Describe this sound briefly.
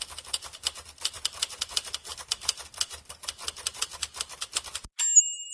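Typewriter keys clacking in a fast, steady run of keystrokes.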